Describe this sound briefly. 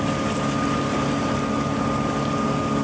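Sailboat's inboard engine running steadily under way, a constant drone with a thin high whine, over water rushing along the hull.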